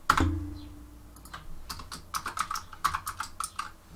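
Typing on a computer keyboard: a single keystroke, then a quick run of keystrokes from about two seconds in.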